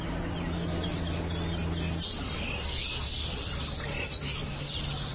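Small birds chirping and twittering in quick short calls, busiest in the second half, over a low steady hum that drops off about two seconds in.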